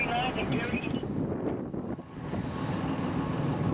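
Steady low rumble of a car heard from inside the cabin, engine and road noise. It dips briefly about two seconds in, then the low rumble carries on.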